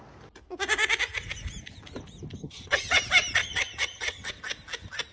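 A person laughing hard: a high-pitched squeal about half a second in, then a quick run of ha-ha-ha, about five a second.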